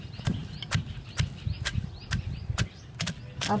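Wooden pestle pounding chopped spring onions with salt and chilli powder in a clay mortar, a steady rhythm of dull strikes at about two a second.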